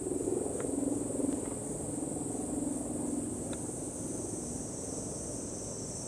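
Steady high-pitched insect chorus ringing from the trees, over a low background murmur.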